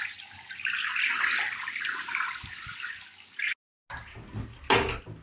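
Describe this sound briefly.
Running water from a bathtub hand shower pouring into a tray of photographic prints being washed, a steady splashing hiss.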